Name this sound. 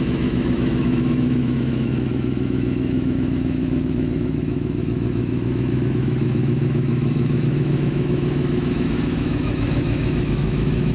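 motorcycle engine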